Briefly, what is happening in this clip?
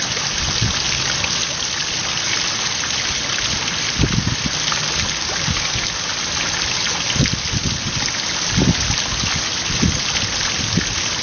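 Stone courtyard fountain running steadily: several streams of water pouring from lion-head spouts and the upper basins and splashing and trickling into the pool below.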